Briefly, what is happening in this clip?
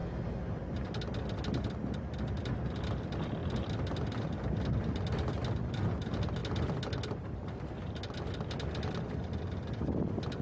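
Truck driving along a dirt mine road, heard from a camera mounted outside on its hood: steady engine and tyre noise.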